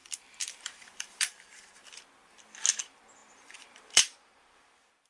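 Light clicks and knocks from handling a Speedy Toys spring airsoft revolver, then a single sharp snap from the revolver about three and a half seconds in.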